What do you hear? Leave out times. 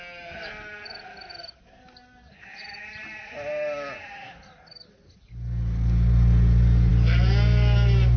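Suffolk ewes bleating over and over, each call wavering in pitch, some loud and close.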